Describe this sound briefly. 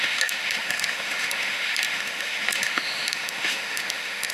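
Steam locomotive hauling a passenger train, heard from a distance as a steady noise, with many sharp, irregular clicks throughout.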